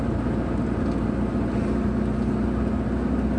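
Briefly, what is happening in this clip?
Vehicle engine running steadily while driving, heard from inside the cab as a continuous low drone.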